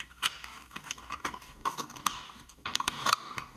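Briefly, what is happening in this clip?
Two halves of a thin aluminum case being pressed and fitted together by hand: a run of sharp clicks and light scrapes of metal on metal.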